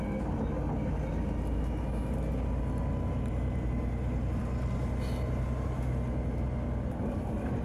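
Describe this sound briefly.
Volvo B7TL double-decker bus under way, heard from inside the passenger saloon: its Volvo D7C diesel runs with a steady low hum, and the Voith automatic gearbox adds a whine that rises and falls in pitch as the bus speeds up and slows.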